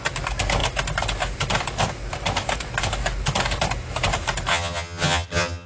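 Computer keyboard being typed on quickly, a rapid run of key clicks, as the same word is typed over and over to test whether keystrokes now register without lag. The typing stops suddenly with a final heavier knock about a second before the end.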